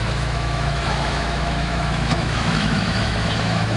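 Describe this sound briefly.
Diesel engines of a small Komatsu D20A crawler bulldozer and a dump truck running steadily at low revs.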